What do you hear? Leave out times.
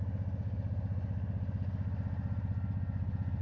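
Diesel-electric locomotive DQ 2012 hauling a log train, a steady low engine drone growing slowly louder as it approaches.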